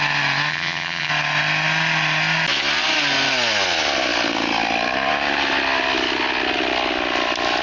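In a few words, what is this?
chainsaw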